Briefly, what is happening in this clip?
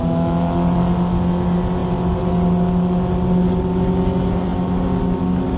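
Race car engine heard from on board at high revs, over wind and road noise. It holds a steady pitch.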